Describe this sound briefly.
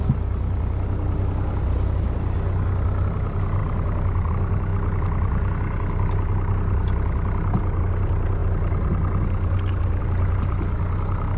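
Boat motor running steadily at low speed with a low, even hum.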